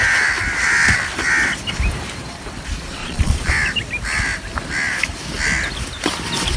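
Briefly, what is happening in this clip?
A crow cawing: two runs of about four harsh caws each.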